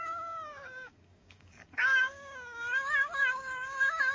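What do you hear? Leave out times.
Domestic cat yowling and meowing in long, drawn-out calls whose pitch wavers up and down, about eight bouts in all with short pauses between them.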